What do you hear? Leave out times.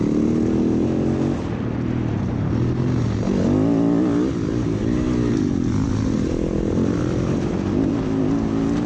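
Off-road dirt bike's single-cylinder engine under hard riding, its pitch climbing and dropping again and again as the throttle is worked and gears change.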